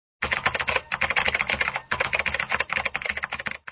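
Rapid typing clicks, keys struck in quick runs with two short breaks, about one and two seconds in, then stopping just before the end.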